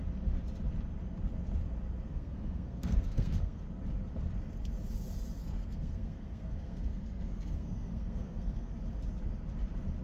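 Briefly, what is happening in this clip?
Car driving, heard from inside the cabin.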